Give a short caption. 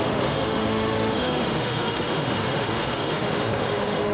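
Motorcycle engine running at a steady cruising speed under heavy wind noise on the microphone, its pitch easing slightly now and then.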